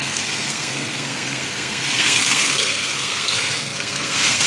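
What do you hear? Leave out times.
Native spinach stir-frying in a wok: a steady sizzle, with a metal spatula scraping and clinking against the pan again and again as the greens are tossed.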